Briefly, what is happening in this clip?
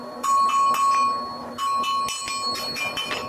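Blacksmith's hammer striking a red-hot iron bar on an anvil in quick runs of blows, the anvil ringing with a steady high tone.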